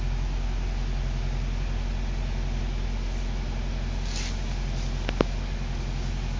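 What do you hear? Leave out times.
Steady low rumble of a double-decker bus running, heard from inside on the upper deck.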